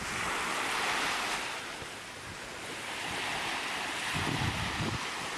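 Surf washing up on a beach in a steady, swelling hiss. Wind buffets the microphone in low rumbles about four and a half seconds in, the loudest part.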